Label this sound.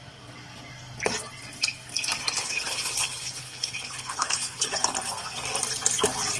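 pouring water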